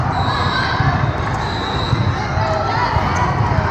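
Indoor volleyball rally in a large, echoing hall: volleyballs being struck and bouncing over a steady murmur of many voices, with one sharp smack about two seconds in.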